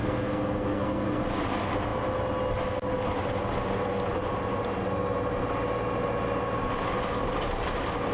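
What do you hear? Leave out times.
Cabin noise of a New Flyer D40LF diesel city bus under way: the engine and road noise run steadily, with a constant whining tone through it.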